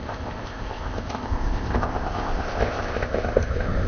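Jeep driving up and past on a gravel road, its engine hum and tyres crunching gravel getting louder as it comes near.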